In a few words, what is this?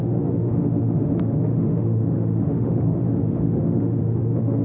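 aircraft engine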